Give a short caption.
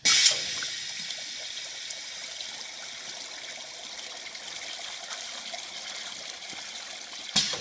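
Water from the two nozzles of a pneumatic dual-head piston filler pouring steadily into two plastic buckets.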